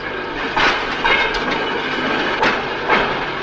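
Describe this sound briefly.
Steel wheels of a railway motor trolley clacking over rail joints.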